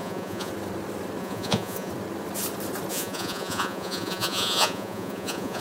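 Knife blade drawing through soft raisin bread dough and scraping on a wooden cutting board: faint, short scratchy strokes, mostly in the second half.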